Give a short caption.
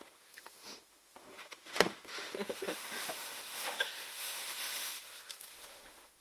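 Snack packages being handled and set down: rustling and crinkling with scattered sharp clicks and knocks.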